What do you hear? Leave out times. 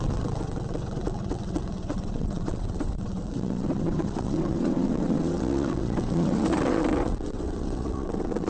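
Dirt bike engine running under load along a rough trail, revving up and down repeatedly with the throttle.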